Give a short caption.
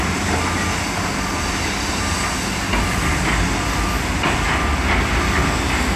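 Heavy diesel engines of dump trucks and earthmoving machines running steadily, with a reversing alarm beeping in an even rhythm on and off.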